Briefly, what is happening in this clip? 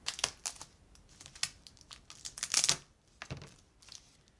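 A cardboard box being opened and plastic-wrapped wooden kit parts handled: scattered taps and knocks, with rustling and crinkling of plastic wrap.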